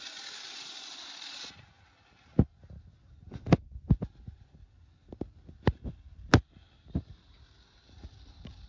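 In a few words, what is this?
thumps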